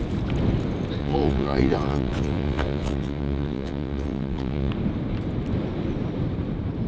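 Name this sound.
footsteps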